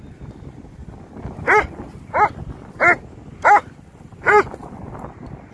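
A dog barking five times in a quick series, about one and a half seconds in, roughly one bark every two-thirds of a second.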